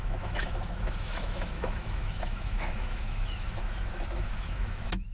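Slip-joint pliers squeezing a plastic shift cable bushing onto a Corvette's shifter linkage, with a few small clicks and a sharp click about five seconds in as the bushing snaps into place. Under it runs a loud, steady low rumble on the microphone.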